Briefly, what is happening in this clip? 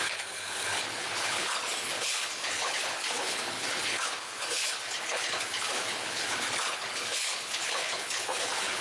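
Automatic switch assembly machine running.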